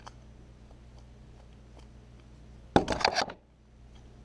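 Screwdriver turning out the screws of a plastic extension-cord replacement plug, with a few faint clicks, then about three seconds in a short clatter of hard plastic and metal as the plug is taken apart.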